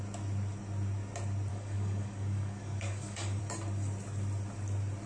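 Metal ladle knocking lightly against an earthenware pot of simmering fish curry as it is stirred, a few soft clicks with the sharpest about three seconds in. Under it runs a steady low hum that pulses about twice a second.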